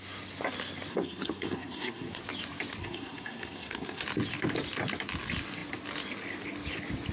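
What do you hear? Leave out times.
Gloved hands kneading a moist raw-meat and bulgur çiğ köfte mixture in a metal tray.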